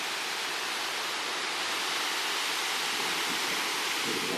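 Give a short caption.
Lake water pouring over a curved concrete spillway weir and churning into the basin below: a steady, even rushing of falling water.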